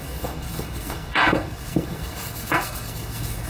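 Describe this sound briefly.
A rag rubbing finish into small wooden parts, with the parts knocking and clattering on the workbench now and then.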